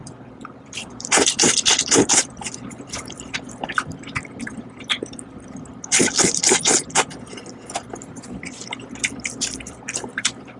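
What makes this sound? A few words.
noodle slurping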